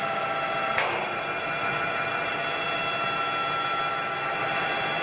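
Kingston HD series gear-head lathe running under power with its spindle at 800 RPM: a steady sound of several tones from the headstock, with a sharp click about half a second in.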